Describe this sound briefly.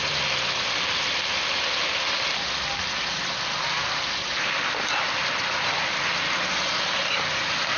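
Beef and vegetables sizzling in a hot griddle pan on a portable gas stove, a steady frying hiss with scattered sharp pops.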